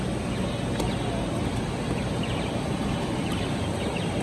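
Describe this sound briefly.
Steady rumble of the electric air blowers that keep the inflatable games and bounce houses inflated, filling the hall with a constant noise, with a few faint taps from foam bats striking the game's buttons.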